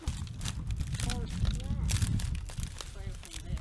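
Footsteps crunching over dry reed stalks and loose shale, with reeds rustling and snapping as they are pushed through, over a steady low rumble.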